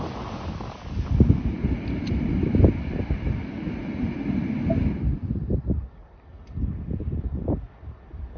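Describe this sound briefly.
Gusty wind buffeting the microphone over sea waves washing onto a rocky shore.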